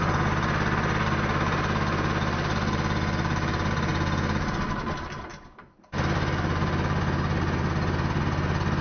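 Predator 212 single-cylinder engine running steadily, then dying away when the kill switch cuts it about halfway through. It is running again, then cuts out a second time near the end.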